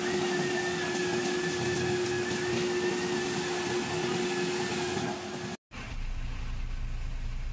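Isuzu FTR broom sweeper truck running while its hydraulics tip the rear debris hopper up: a steady mechanical drone with a held whine and a wavering higher note. Five and a half seconds in it breaks off and gives way to a lower, steadier hum.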